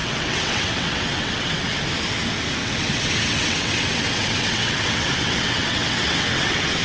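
Steady rain falling on a city street, an even hiss.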